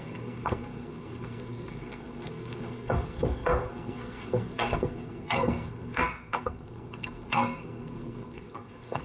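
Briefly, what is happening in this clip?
A wooden spoon stirring cubed pork browning in a stainless steel pot: irregular knocks and scrapes of the spoon against the pot, over a faint sizzle of the frying meat.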